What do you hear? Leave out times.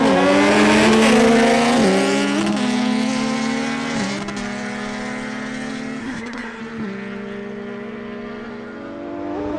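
Two sport motorcycles, a Yamaha MT-09 three-cylinder and a Kawasaki Z900 inline-four, launching hard off a drag-strip start line, engines revving up and dropping briefly at each upshift as they accelerate away. The engine sound fades as they run down the quarter mile.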